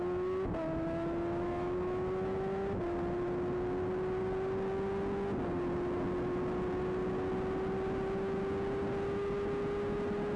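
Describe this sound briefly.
Inline-four superbike engine at full throttle in a rolling-start drag run.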